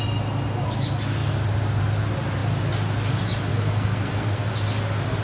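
A steady low hum of street traffic, with a few short faint high chirps scattered through it.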